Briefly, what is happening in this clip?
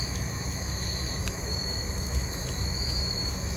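Insects, crickets or the like, chirping steadily in slow, even pulses, with a few faint crackles from a wood campfire.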